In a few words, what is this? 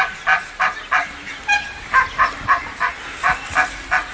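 goose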